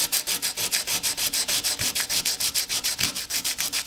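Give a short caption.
Hand file and sandpaper rubbing on metal knife parts: quick back-and-forth scraping strokes, removing rust and smoothing the steel.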